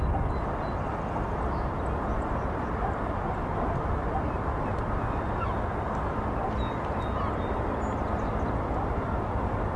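Steady outdoor background noise with no distinct event standing out.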